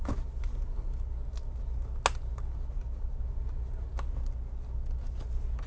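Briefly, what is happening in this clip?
Metal pry tool working a plastic laptop screen bezel loose from its adhesive tape.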